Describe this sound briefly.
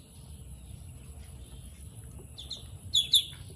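Ducklings bathing in a basin of water: splashing and flapping as they dip and shake, with several sharp splashes. Between them come short, rapid runs of high peeping.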